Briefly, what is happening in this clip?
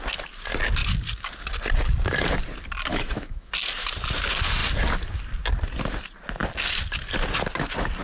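A hiker's boots crunching step after step in an uneven rhythm.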